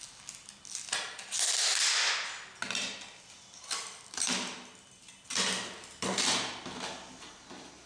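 Plastic DVD discs bent, snapped and their foil label layer torn off by hand, giving about six crackling snaps. The longest and loudest crackle comes about one and a half seconds in.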